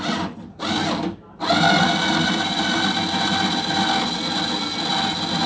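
Black & Decker power screwdriver backing out the screws that hold a microwave oven's magnetron. Its motor runs in two brief spurts, then runs steadily for about four seconds with a whine.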